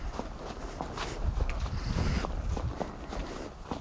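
Paso Fino horse's hooves stepping along a leaf-covered dirt lane: a string of soft, irregular thuds with some leaf rustle.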